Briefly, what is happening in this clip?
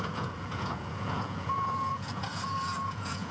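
John Deere 330C LC excavator's diesel engine running steadily as the machine works.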